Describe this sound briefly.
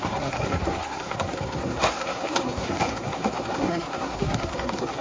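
Homemade steel soil sieve being shaken, its wire mesh screen rattling steadily as soil is sifted through it and clods are left on top.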